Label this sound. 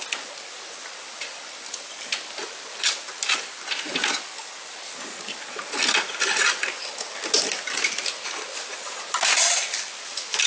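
wire connectors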